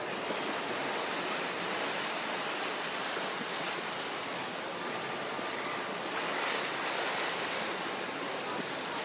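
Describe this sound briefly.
Harbour ferry's propeller wash churning in its wake: a steady rushing of water, mixed with wind on the microphone.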